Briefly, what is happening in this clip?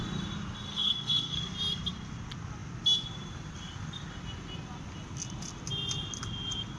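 Street ambience of road traffic: a steady low rumble.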